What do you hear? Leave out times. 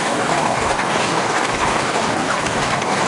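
Freight cars rolling past close by: a loud, steady rumble of wheels on rail.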